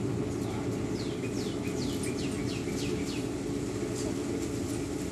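A bird sings a run of quick falling notes, about three or four a second, for a couple of seconds starting about half a second in, over a steady low outdoor hum.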